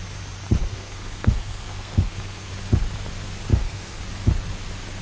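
A heartbeat sound: a regular single thump about every three-quarters of a second, about 80 a minute. It marks the revived dog's heart beating steadily on its own again. A steady low hum runs underneath.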